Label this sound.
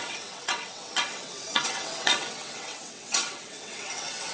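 spatula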